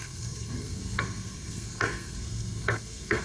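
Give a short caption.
A knife cutting soft avocado and striking a wooden cutting board.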